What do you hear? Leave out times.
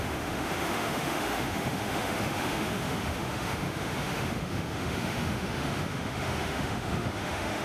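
Steady surf: waves breaking and washing over rocks along the shore, with wind on the microphone.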